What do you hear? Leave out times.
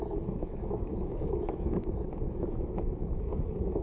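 Cyclocross bike ridden hard: the knobby tyres hum on pavement.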